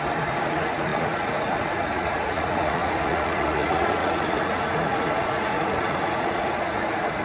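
Steady mechanical hum with a hiss, like a small motor running continuously.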